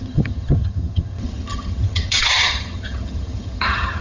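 A few dull knocks from handling the refrigerator and a drink can, then an aluminium can of carbonated drink cracked open about two and a half seconds in, a sharp pop with a short fizzing hiss.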